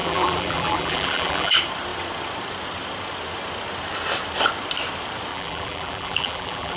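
Utility knife blade slicing a paper pattern flush with the edge of a wooden block: a few short, sharp cutting scrapes, the loudest about one and a half seconds in, with more near the end.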